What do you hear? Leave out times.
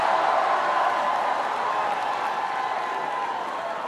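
Church congregation cheering and applauding in response to a call to shout, the crowd noise dying away steadily.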